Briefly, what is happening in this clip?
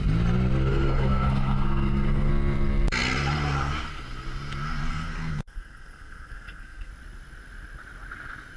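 Side-by-side UTV engines at full throttle on a dirt rally track.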